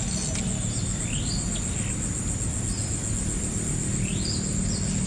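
Riverside outdoor ambience: a steady low rumble under a continuous high insect drone, with a short rising whistled bird call repeating about every three seconds.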